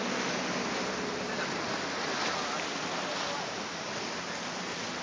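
Several outboard engines on a cabin boat running at speed, a steady drone under a loud rush of wake and water, with wind on the microphone. The engine hum is clearest at the start, fades in the middle and comes back near the end.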